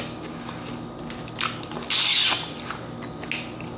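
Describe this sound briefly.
Close-miked eating of a seafood boil: chewing shrimp and peeling crawfish shells with the fingers, giving soft wet mouth sounds and scattered small clicks over a faint steady hum.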